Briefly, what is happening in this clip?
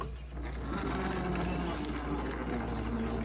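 Electric motor of an RC scale rock crawler whining faintly as the truck creeps over rock.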